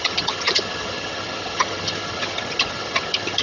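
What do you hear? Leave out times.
Computer keyboard typing faintly: scattered single keystrokes.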